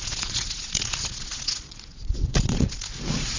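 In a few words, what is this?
soap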